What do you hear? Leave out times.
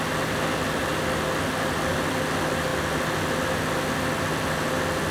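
Perkins 1106 six-cylinder diesel generator engine running close up at a steady governed speed while its injection pump droop setting is adjusted to cure engine hunting.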